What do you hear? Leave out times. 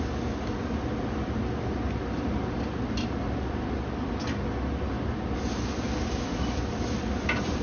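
A steady low rumbling noise, over which short ribs sizzle and hiss on a hot kamado grill grate.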